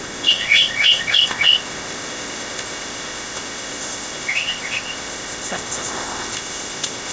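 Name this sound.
bulbul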